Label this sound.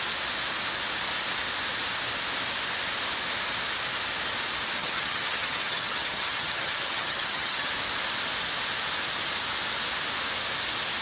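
waterfall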